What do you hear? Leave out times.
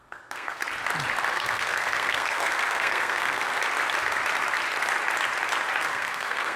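Audience applauding.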